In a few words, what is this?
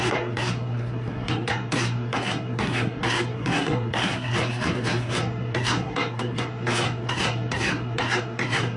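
spatula scraping ice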